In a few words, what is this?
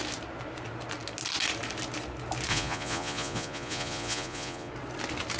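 plastic wrap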